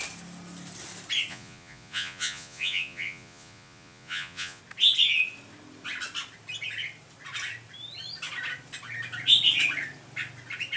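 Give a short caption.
Red-whiskered bulbuls calling, a busy string of short, sharp chirping notes in quick bursts that come and go.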